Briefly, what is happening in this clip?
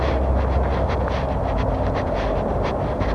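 Street ambience on a walk.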